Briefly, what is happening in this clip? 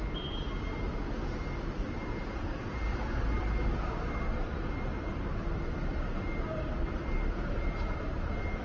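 Steady low rumble of street traffic and idling vehicles.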